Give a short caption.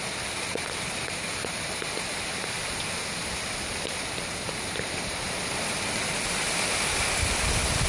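Steady hiss of rain falling at night, with a few scattered sharp ticks.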